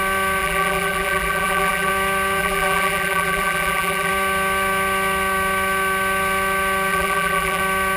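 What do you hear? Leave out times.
Brushless electric motor and propeller of a Dynam Hawk Sky RC glider, heard from its onboard camera, whining at a nearly constant pitch under steady throttle. Wind buffets the microphone underneath as a fluttering low rumble.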